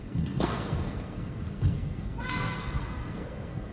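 Badminton rally: rackets striking the shuttlecock, with a sharp crack about half a second in, a duller thud near two seconds, and another hit at about two and a half seconds followed by a brief squeak.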